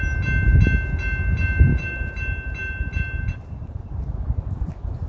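A passing train rumbles low while a high, rhythmic ringing, most like a railroad grade-crossing bell, pulses about two to three times a second and stops abruptly about three and a half seconds in. The train rumble then fades.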